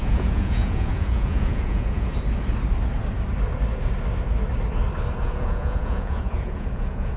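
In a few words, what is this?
freight train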